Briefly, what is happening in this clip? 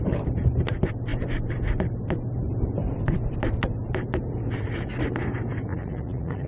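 Kittens' claws scratching and scraping on a quilted bedspread and pillows as they scramble and play.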